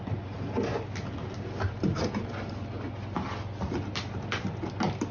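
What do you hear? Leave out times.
Cardboard toy packaging being handled: flaps and inserts rustling and scraping, with scattered light clicks and a few soft knocks.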